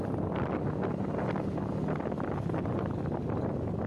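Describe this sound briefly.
Yamaha NMAX V2 scooter's engine pulling away and riding at about 30 km/h, with rushing wind and road noise over the engine while moving.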